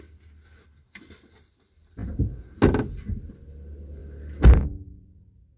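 Two heavy thunks about two seconds apart, the second the loudest, with a low steady drone between them.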